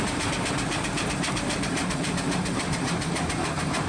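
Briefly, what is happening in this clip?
Steam road engine working up a hill.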